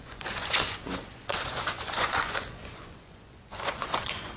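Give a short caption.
Cardboard advent calendar door being torn and pried open to get at the chocolate.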